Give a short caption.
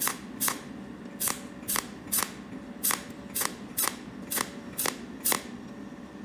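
Pulse-type cold welder firing onto copper balls as welding wire is fed into the joint.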